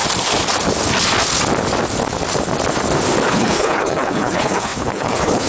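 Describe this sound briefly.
Wind rushing over the microphone during a fast downhill ski run, mixed with skis hissing and scraping over packed, groomed snow; the noise swells briefly several times as the skis carve.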